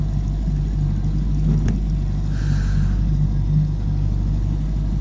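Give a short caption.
Boat engine idling in neutral, a steady low drone that holds an even pitch.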